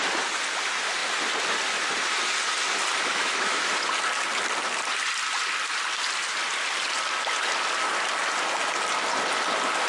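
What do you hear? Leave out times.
Shoreside river ambience: a steady hiss of water lapping and wind.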